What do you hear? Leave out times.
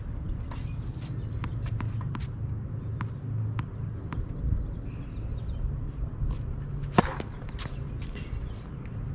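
Tennis ball struck by a racket.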